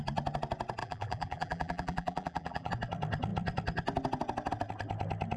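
BR45 hydraulic jackhammer hammering concrete, heard underwater: a rapid, even stream of blows with a low steady hum under them.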